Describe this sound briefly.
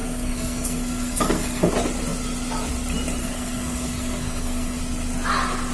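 Mashed vegetable bhaji sizzling faintly as it cooks in a pan, with a few light clinks of a spoon against the pan as spice powders are tipped in.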